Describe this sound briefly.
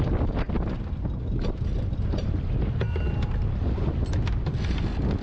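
Strong wind buffeting the microphone over the rush and slap of choppy water along the hull of a Contessa 26 sailboat heeled and sailing fast.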